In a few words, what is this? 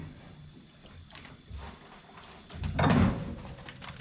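clunk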